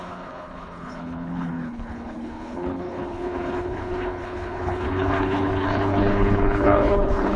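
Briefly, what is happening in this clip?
DA 120 twin-cylinder two-stroke gas engine with tuned pipes on a 140-inch RC Bushmaster plane.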